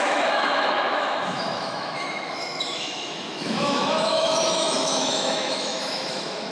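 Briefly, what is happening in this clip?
Basketball game in a large, echoing sports hall: the ball bouncing on the court amid players and spectators calling out.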